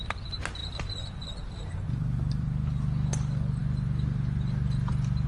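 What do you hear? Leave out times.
Driving-range ambience.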